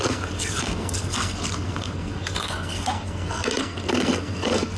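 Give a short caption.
A person biting and chewing hard clear ice cubes.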